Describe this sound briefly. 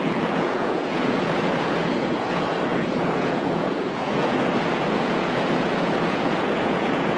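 Steady rushing background noise with no distinct events and no speech.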